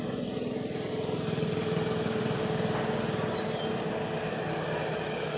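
A small engine running steadily, a continuous pitched hum with a fast pulsing beat, a little louder in the middle.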